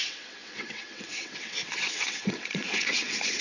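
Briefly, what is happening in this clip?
Handling noise on a handheld camera.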